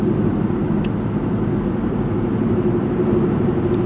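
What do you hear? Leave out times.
Opel Insignia 1.6 CDTI four-cylinder turbodiesel heard from inside the cabin while cruising: a steady engine drone over tyre and road noise.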